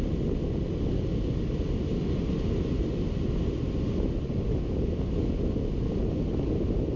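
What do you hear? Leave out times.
Speedboat engine running steadily as the boat travels at speed, with wind buffeting the microphone.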